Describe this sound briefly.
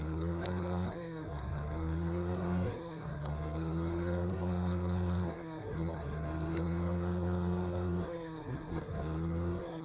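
Motorcycle engine revving hard while the rear wheel spins in snow.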